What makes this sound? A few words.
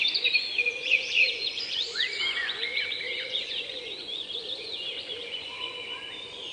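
birds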